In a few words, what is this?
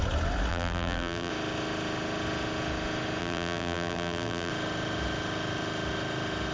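car engine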